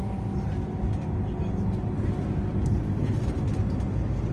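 Steady low engine and road rumble inside a moving coach's passenger cabin.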